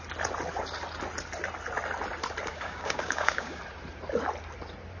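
Creek water running and trickling, with scattered small splashes and sharp clicks.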